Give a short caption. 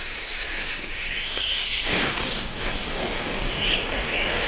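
Firework fire pot (ground mine) going off.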